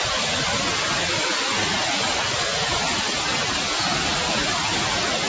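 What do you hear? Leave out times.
Steady rushing of flowing water, an even hiss with no break or change.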